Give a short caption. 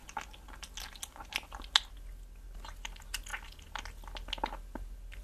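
Kitten chewing and licking chunks of raw meat, close to the microphone: a steady stream of small clicks and smacks.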